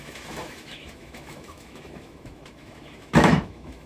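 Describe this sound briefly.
Pots and pans clattering on a stovetop: a frying pan handled and stirred with a wooden spoon.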